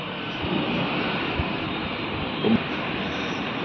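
Steady urban background noise, an even hum and hiss with no voices, and one faint knock near the end.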